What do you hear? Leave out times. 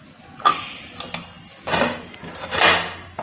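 Metal pressure cooker lid clanking and scraping against the pot rim as it is fitted and twisted, its handles knocking together.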